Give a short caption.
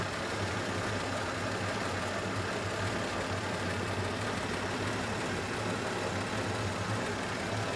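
1951 Chevrolet 3100's Thriftmaster straight-six with a single-barrel carburetor idling steadily, heard close up from the engine bay.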